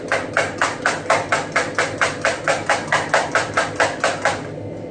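Small fine-mist spray bottle being pumped rapidly, about five short spritzes a second, some twenty in a row, stopping shortly before the end.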